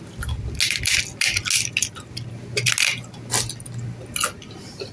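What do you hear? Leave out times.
Someone crunching and chewing crisp fried puri shells, in uneven bursts of crackling and munching with short pauses between.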